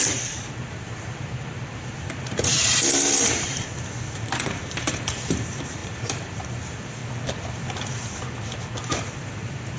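Cordless electric screwdriver whirring in two short bursts, each lasting about a second, driving in the screws of a robot vacuum's bottom cover. Light clicks and knocks follow as the plastic vacuum body is handled and turned over.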